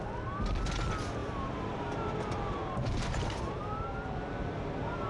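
Police car siren on the wail setting, its pitch slowly rising and falling in long sweeps, heard from the patrol car as it drives at speed. Twice there is a short, louder burst of rushing noise over the siren.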